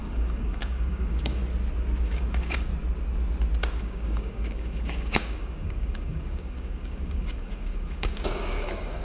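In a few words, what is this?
playing cards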